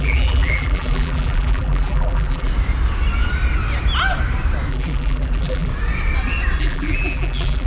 cologne, stadtgarten, frisbeespiel auf wiese
stereofeldaufnahmen im mai 08 - mittags
project: klang raum garten/ sound in public spaces - in & outdoor nearfield recordings